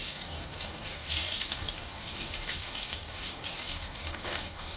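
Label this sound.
garden hose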